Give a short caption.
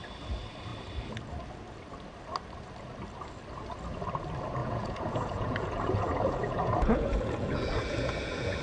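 Scuba diver's breathing heard underwater.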